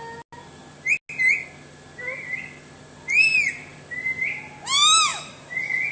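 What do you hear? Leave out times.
Alexandrine parakeet whistling: a string of short, clear whistles that rise and fall in pitch.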